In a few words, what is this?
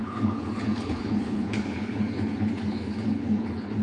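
rumble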